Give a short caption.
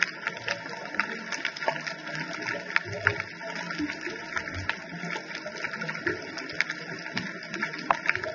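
Underwater ambience heard through a GoPro's waterproof housing: a steady hiss peppered with frequent small clicks and crackles.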